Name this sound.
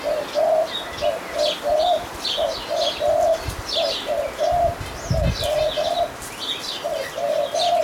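dove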